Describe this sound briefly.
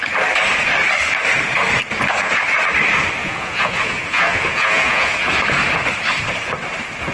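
Several people talking and calling out over a steady rushing of floodwater, with scattered knocks.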